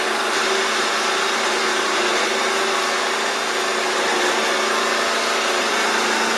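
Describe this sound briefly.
Small electric food processor running steadily as vegetables are pushed down its feed tube and chopped.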